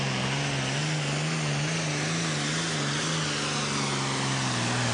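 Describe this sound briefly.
A John Deere Super Farm pulling tractor's turbocharged diesel engine running hard under load as it drags the pulling sled.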